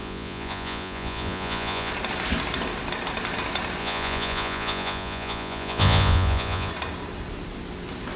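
Handling and cloth-rustling noise as a priest moves a monstrance under a humeral veil, with a sudden heavy thump and low rumble about five and a half seconds in.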